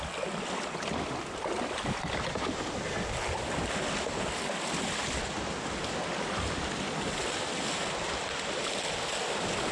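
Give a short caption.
Wind buffeting the microphone over water splashing and sloshing around a paddled kayak.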